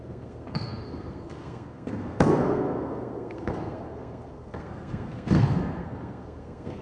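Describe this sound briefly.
Footwork on a racquetball court's hardwood floor: shoes squeaking and feet landing.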